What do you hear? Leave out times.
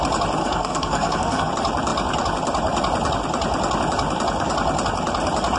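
Tractor engine running steadily, driving a vegetable-washing trailer's rotating mesh drum through the PTO shaft while the drum turns in river water washing carrots, with a fast mechanical rattle.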